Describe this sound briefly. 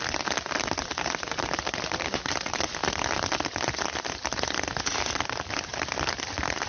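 Steady rain falling on the ground, a dense, even patter of drops that keeps on without a break.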